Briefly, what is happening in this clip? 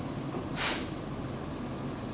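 Recycling truck's diesel engine idling steadily.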